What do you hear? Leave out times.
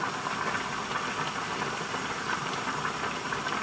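Pot of broth boiling on a gas stove: a steady bubbling hiss with many small pops.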